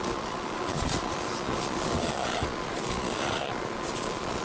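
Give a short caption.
Hand needlework sounds of a needle and thread being worked through lace loops.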